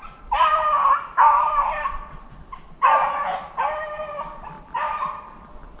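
Beagle baying on a rabbit's trail: about five drawn-out, howling bays in an uneven string, growing fainter toward the end. This is the sound of hounds running a freshly jumped rabbit.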